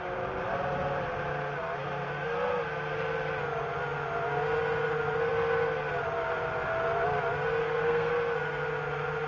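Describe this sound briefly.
Multirotor drone's motors and propellers whirring steadily, picked up by its onboard camera, the pitch wavering up and down a little as the throttle changes.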